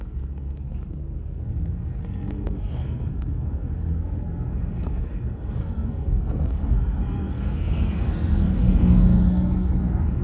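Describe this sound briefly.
Car interior road and engine rumble while driving.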